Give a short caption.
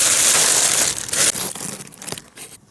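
A plastic bag crinkling and rustling as it is handled to get at the caught fish.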